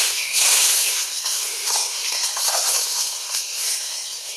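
Outdoor background noise with scattered rustles and clicks and a brief louder burst of hiss about half a second in. A faint steady high tone runs underneath.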